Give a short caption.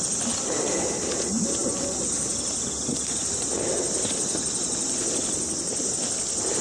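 A steady, high-pitched insect chorus chirring without a break, with soft rustling of bramble leaves and stems as ripe blackberries are picked by hand.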